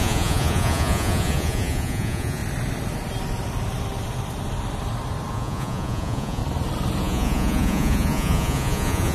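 Road traffic on a busy bridge: motorcycle and auto-rickshaw engines and tyres passing in a steady stream. It eases a little in the middle and grows louder again as more vehicles go by in the last few seconds.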